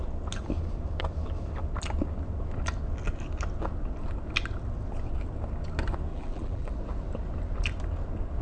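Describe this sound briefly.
A person chewing and biting food, with irregular small crunches and clicks throughout.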